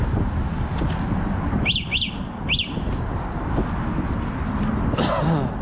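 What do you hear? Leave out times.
Low rumble of wind on the microphone and passing street traffic.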